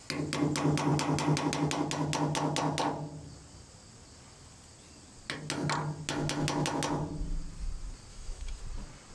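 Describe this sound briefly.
Rapid hammer taps on a screwdriver driving out the old lower gearbox seal on a Bush Hog 305 rotary cutter.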